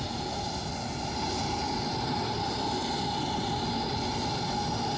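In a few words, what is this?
jet aircraft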